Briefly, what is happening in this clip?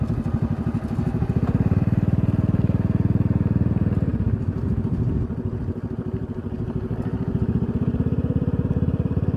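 Motorcycle engine running while riding.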